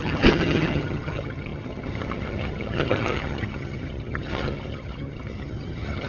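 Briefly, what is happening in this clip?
Water splashing as a hooked brown trout thrashes at the surface during the fight, in several short bursts.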